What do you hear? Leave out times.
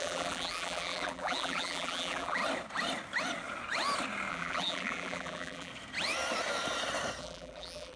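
Traxxas Rustler 4x4 VXL radio-controlled truck's brushless electric motor whining, rising and falling again and again with the throttle, over the hiss of its tyres spinning and sliding on snow and ice.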